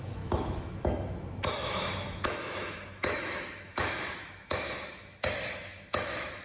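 Forged train-spring-steel jungle knife chopping hard into a block of dense old ironwood (lim): about nine sharp strikes, roughly one every three-quarters of a second, each with a short ringing tail. These are full-force test chops to see whether the blade chips.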